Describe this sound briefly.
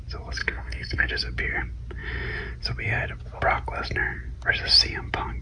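Soft whispered speech, continuous, over a steady low hum.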